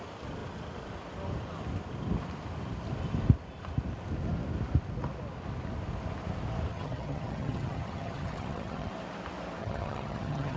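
A car driving slowly over a broken, potholed asphalt road: low rumble of the car with wind buffeting the microphone. A few sharp knocks come in the first half, from jolts over the rough surface.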